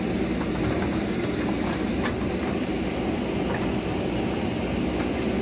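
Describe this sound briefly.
JCB backhoe loader's diesel engine running steadily as the backhoe arm digs the rocky roadside, with a few faint knocks of stone now and then.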